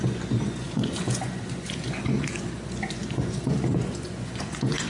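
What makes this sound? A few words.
meat squishing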